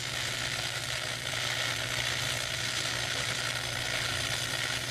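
Stick (shielded metal arc) welding arc crackling steadily as an electrode burns.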